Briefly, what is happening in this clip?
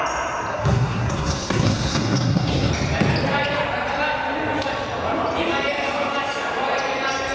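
Futsal ball being kicked and bouncing on a gym floor during play, with players' voices calling out, all echoing in a large sports hall.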